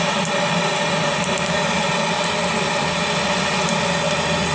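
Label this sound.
blowtorch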